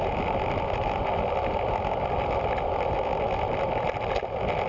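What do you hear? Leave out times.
Steady wind rush buffeting a bike-mounted camera's microphone on a fast road descent at 20 to 30 mph.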